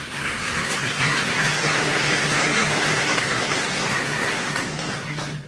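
Audience applauding, swelling over the first couple of seconds and dying away near the end.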